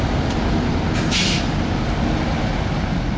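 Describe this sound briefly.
A New Holland T7 tractor's diesel engine and a sugarcane harvester are running together as cane is loaded into a towed trailer, making a loud, steady machinery noise.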